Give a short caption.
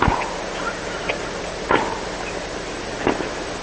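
Tennis rally.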